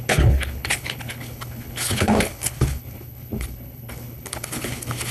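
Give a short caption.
Scattered clicks and knocks of a DJI Mini 2 drone's plastic body being handled: its buttons pressed, the aircraft turned over and its folding arms moved, over a low steady hum.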